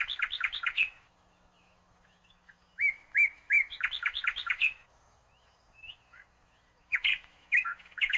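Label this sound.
bird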